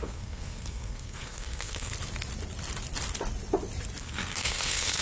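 Hand-held bundle of dry leaf and bark tinder crinkling and crackling as it catches fire, with scattered sharp snaps. The crackling and rustling grow denser and louder near the end as the flame takes hold.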